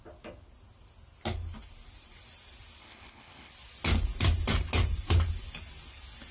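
Metal hand tools knocking and clinking against the yard tractor's front steering parts: a single click about a second in, then a quick cluster of about five sharp knocks a little past the middle, over a faint steady hiss.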